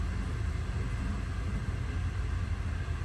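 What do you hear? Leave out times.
Steady low rumble of a passenger vehicle in motion, heard from inside the cabin.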